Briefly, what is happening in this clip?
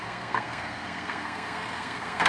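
Old mini crawler excavator's diesel engine running steadily while it digs soil.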